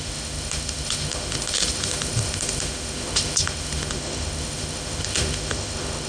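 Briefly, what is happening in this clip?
Charcoal fire in a shichirin grill crackling and popping under grilling chicken wings, with sharp irregular pops.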